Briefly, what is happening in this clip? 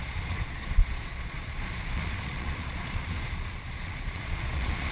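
Wind buffeting the camera microphone.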